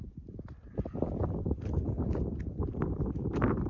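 Footsteps of a hiker on bare rock and loose gravel in an uneven walking rhythm, with a low rumble of wind on the microphone that grows louder about a second in.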